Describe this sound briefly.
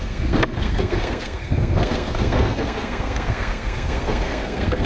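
Wind buffeting the camera microphone as a Pivot Switchblade full-suspension mountain bike rides fast down a dry dirt trail, with tyre noise and frequent short knocks and rattles from the bike over bumps.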